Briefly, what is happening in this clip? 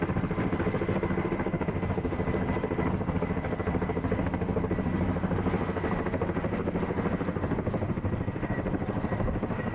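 Kamov Ka-32A11BC coaxial-rotor helicopter with its twin turboshaft engines flying overhead.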